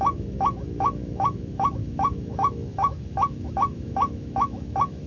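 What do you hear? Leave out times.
White-breasted waterhen calling.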